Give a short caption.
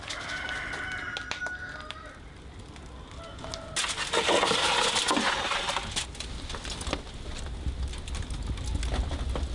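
Aluminium foil crinkling and rustling as it is folded over a steel tray.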